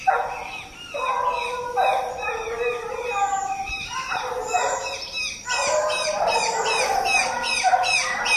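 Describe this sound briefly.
Several treeing walker coonhounds baying and howling together, their long, bending voices overlapping at different pitches, with short breaks.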